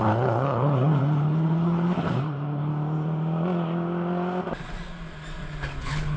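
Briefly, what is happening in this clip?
Rally cars driven flat out on a stage, in a series of short clips: engines rev up and fall back over and over as the drivers shift through the gears, with tyres working on gravel. One of the cars is a Subaru Impreza.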